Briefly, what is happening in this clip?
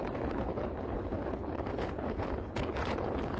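Wind buffeting the microphone from a moving vehicle, over a steady rumble of road noise on a wet road.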